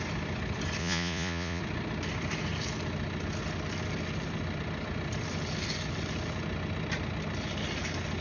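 A vehicle engine idling steadily, with occasional scrapes and clinks of a rake and shovels working loose gravel.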